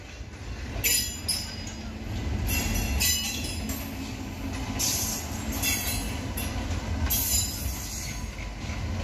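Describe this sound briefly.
ALCO WDM3A diesel locomotive's engine rumbling as it passes.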